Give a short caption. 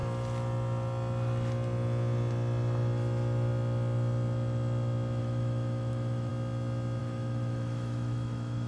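1996 American Standard heat pump outdoor unit running in its defrost cycle.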